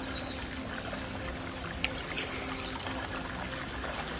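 Kayak being paddled: paddle blades dipping and water washing along the hull.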